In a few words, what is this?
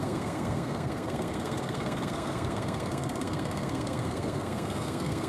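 boat engine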